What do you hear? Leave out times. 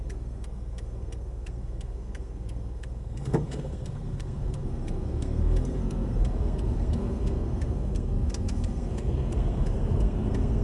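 Inside the cabin of a Toyota Isis 2.0.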